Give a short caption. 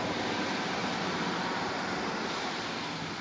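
Diesel multiple unit running beneath a footbridge.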